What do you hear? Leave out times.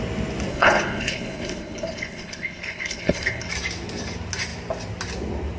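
A fork and spatula clinking, tapping and scraping against a ceramic plate and a stainless steel mixing bowl as ripe bananas are mashed and scraped into creamed butter and sugar. The knocks come at an irregular pace throughout, over a faint steady hum.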